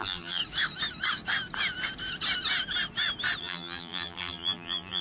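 Rapid, repeated chirping calls, several a second, with a wavering whistle-like call near the end.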